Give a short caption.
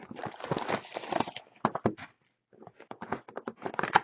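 Cardboard trading-card boxes, among them a Panini Totally Certified box, being handled and slid about by hand: a run of clicks, taps and scrapes.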